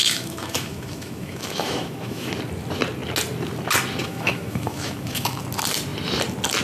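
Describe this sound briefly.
Close-miked chewing of a slice of Domino's cheese-burst pizza: faint, irregular crunches and mouth clicks.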